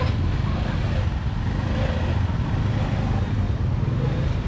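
Motorbike engines running close by: a steady low rumble over the general noise of a crowded street market.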